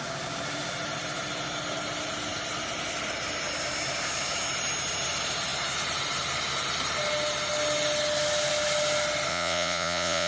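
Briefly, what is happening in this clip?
Three-spindle CNC router running, its spindles whining steadily as a bit routes into a wooden board, over the noise of the cut.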